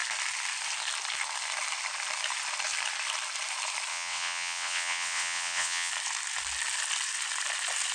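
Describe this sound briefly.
Bacon frying in a pan over a small wood-burning stove.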